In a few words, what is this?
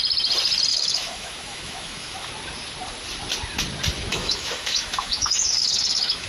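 rooster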